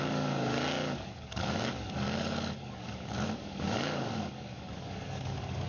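Chevrolet Corvette V8 engine being revved in several throttle blips, its pitch rising and falling each time, then settling to a steady idle about two-thirds of the way in.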